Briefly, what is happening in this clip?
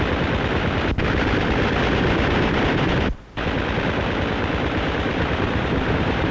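Sustained gunfire with rapid machine-gun fire.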